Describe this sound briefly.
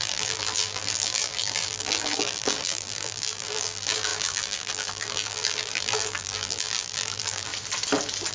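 Flipped egg frying in hot oil in a pan, sizzling and spitting with many small crackling pops.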